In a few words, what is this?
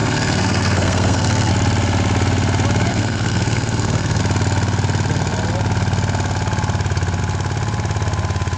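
tractor engine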